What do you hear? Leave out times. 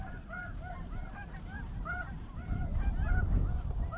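Snow goose calls.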